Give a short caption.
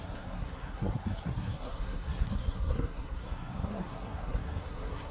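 Wind buffeting the microphone, a steady low rumble with constant flutter.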